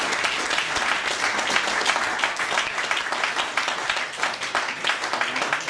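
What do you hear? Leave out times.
Audience applauding.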